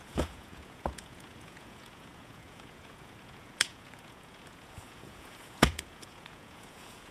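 Wooden branches being snapped by hand for firewood: four sharp cracks, the loudest about five and a half seconds in.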